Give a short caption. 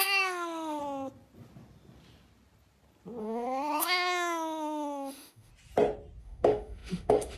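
Goat bleating.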